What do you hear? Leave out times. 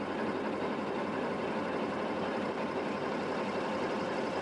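Class 60 diesel locomotive's Mirrlees eight-cylinder engine running steadily up close.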